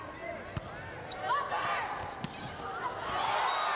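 Volleyball rally in an indoor arena: two sharp hits of the ball about a second and a half apart amid players' calls, then the crowd cheers as the point is won, swelling from about three seconds in.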